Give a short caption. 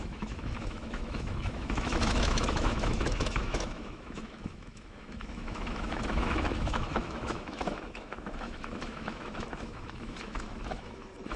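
Mountain bike descending a steep trail over roots and rocks: tyres rolling on dirt and a constant clatter of knocks and rattles from the bike over the bumps, getting louder and softer with the terrain.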